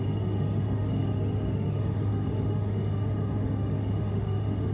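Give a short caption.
Cabin noise of a CRJ-700 regional jet climbing after takeoff: the rear-mounted turbofan engines and airflow give a steady drone with a low rumble and several constant whining tones.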